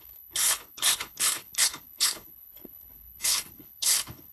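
A hand ratchet clicking in about seven short strokes, with a pause in the middle, as bolts on a rolling stool's wheel bracket are tightened by hand.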